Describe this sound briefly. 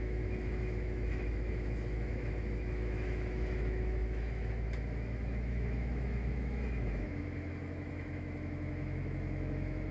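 A single-deck bus's engine and transmission heard from inside the saloon under hard acceleration, a loud continuous drone with a deep rumble.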